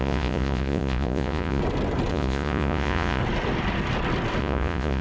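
Steady, loud wind buffeting the microphone on an open boat, a low rumbling rush with no pitched engine tone.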